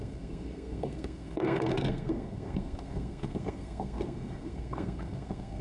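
Small plastic clicks and scrapes of a wire connector being worked loose and pulled off an inverter's circuit board by hand, with a louder cluster of clicks about one and a half seconds in.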